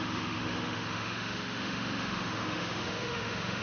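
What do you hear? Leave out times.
Riding lawn mower's small engine running steadily under load as the mower is driven through mud, its speed dipping and recovering several times.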